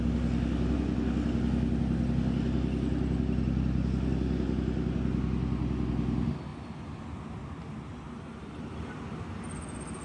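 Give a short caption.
Loud heavy diesel truck engines in a series of clips.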